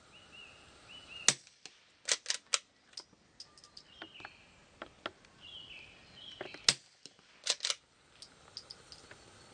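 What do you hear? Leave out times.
ISSC SPA .22 LR firing single shots at irregular intervals, about twenty sharp cracks in all, sometimes two in quick succession.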